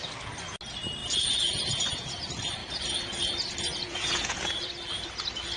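Kangal dog chewing and tearing at raw tripe, in short irregular crunching clicks.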